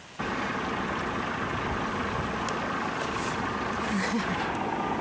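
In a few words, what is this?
boat engine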